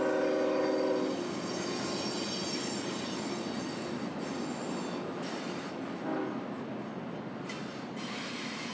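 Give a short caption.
Union Pacific intermodal freight train rolling past, its wheels squealing steadily.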